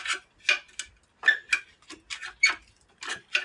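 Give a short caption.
About a dozen sharp, irregular metallic clicks and taps of a hand tool working at a Fiat Cinquecento 900's clutch pressure plate, as the plate is worked loose from the flywheel.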